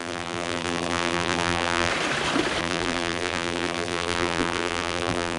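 Steady, even rush of flowing water from a waterfall-fed stream.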